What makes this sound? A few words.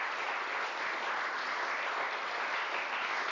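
audience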